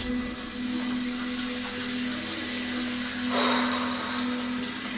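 Water running from a bathroom tap into the sink, a steady hiss that grows fuller a little past halfway, with a steady low hum underneath.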